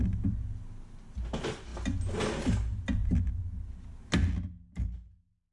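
Knocks and clunks of a Hyundai Santa Fe's front lower control arm being shifted and jostled by hand against its mounting, with handling noise in between; the sound cuts off suddenly near the end.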